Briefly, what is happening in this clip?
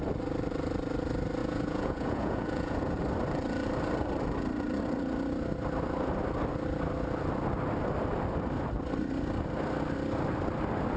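Dirt bike engine running at a steady pitch while the bike rides along a dirt road.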